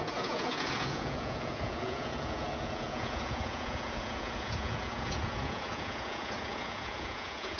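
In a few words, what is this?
truck engine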